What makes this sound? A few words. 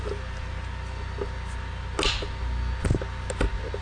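fly-tying vise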